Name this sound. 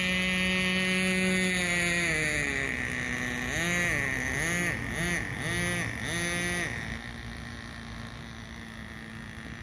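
RC boat engine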